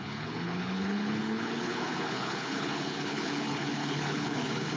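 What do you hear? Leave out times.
Engines of UAZ off-road 4x4s pulling through deep muddy water.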